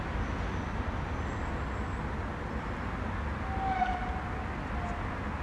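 Steady background noise: a low rumble with a hiss over it, and a faint short tone about three and a half seconds in.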